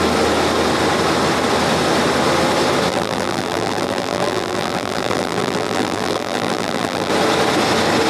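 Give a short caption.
Old Japanese diesel railcar running on jointed track, heard on board: the clickety-clack of wheels over rail joints.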